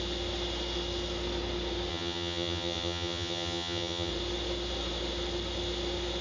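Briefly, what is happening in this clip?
Table saw running steadily while it rips a thin cedar strip off the edge of a board for strip-canoe planking.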